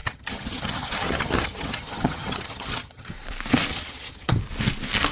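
Plastic bubble wrap crinkling and crackling as it is handled and pulled off an item, a continuous rustle broken by many short sharp crackles.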